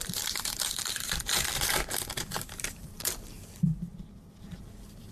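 The foil wrapper of a Topps Allen & Ginter Chrome card pack tears and crinkles for about a second and a half, as the pack is opened and the wrapper handled. A few lighter ticks follow, then a short soft knock about three and a half seconds in.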